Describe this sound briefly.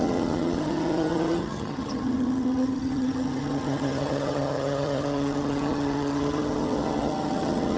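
BMW 323i E46's 2.5-litre M52TU straight-six, remapped with new intake cam and intake manifold, pulling hard from inside the cabin.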